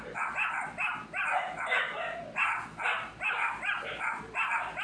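Two small dogs barking, a rapid high yapping of about three barks a second, warning off the person above them.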